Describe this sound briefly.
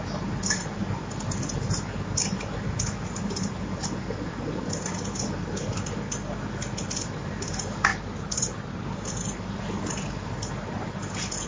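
Small kitchen knife peeling a raw potato.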